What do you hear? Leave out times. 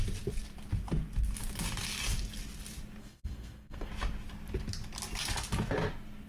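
Plastic wrapping crinkling and tearing as a sealed box of trading cards is unwrapped and opened by hand, with the cardboard box being handled.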